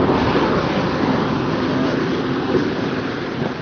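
Road traffic: a vehicle passing on the main road, its noise loudest at first and fading away over the seconds.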